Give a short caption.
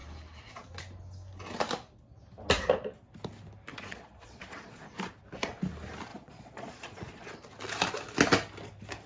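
A cardboard shipping box being handled and opened by hand: irregular rustling and scraping of cardboard and packing with sharp clicks and knocks.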